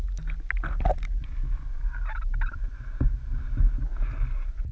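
Muffled underwater sound from a submerged camera: a steady low rumble of moving water with scattered knocks and clicks.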